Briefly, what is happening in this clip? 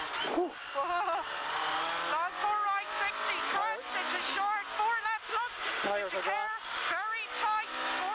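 Rally car engine heard from inside the cockpit, revving hard at full throttle along a stage. The pitch climbs and drops again and again as the driver changes gear.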